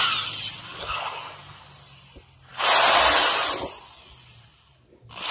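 Corded electric drill boring pilot holes with a 4 mm bit into the edge of a melamine-faced MDF panel, in three short bursts of about a second each with pauses between.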